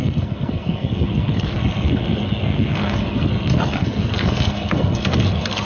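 Wind buffeting the microphone in a gusty low rumble, with a few light ticks and taps in the second half.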